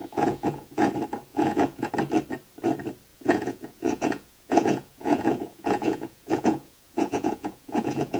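Quarter-scale 3D-printed PLA crankshaft turned by hand in its 3D-printed V8 engine block. The plastic scrapes and rattles against plastic in short, quiet bursts, about three every two seconds.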